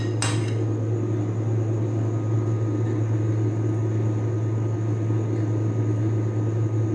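A metal spoon clinks twice against a dish, two sharp ringing taps about half a second apart, over a steady low hum.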